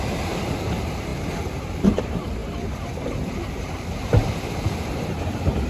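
Sea waves washing against shoreline boulders, with wind buffeting the microphone as a steady low rumble. A couple of brief low knocks, about two and four seconds in.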